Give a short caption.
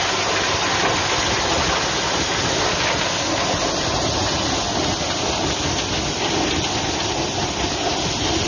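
Tractor engine driving a corn threshing machine, running steadily and loudly: a constant engine hum under a dense hiss from the thresher.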